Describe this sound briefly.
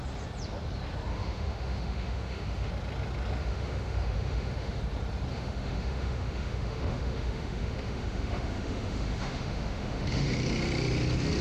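City street traffic: a steady low rumble of passing cars.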